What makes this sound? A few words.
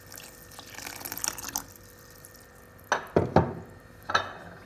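water pouring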